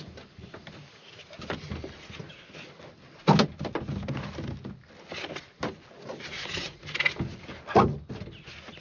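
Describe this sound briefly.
Handling noise from tightening a Pelican kayak's seat straps: nylon webbing rustles as it is pulled through plastic buckles, and the seat back is pushed down into the plastic cockpit, with scattered clicks and knocks.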